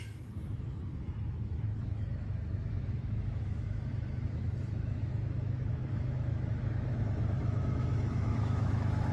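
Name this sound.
freight train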